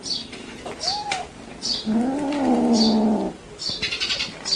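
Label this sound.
cat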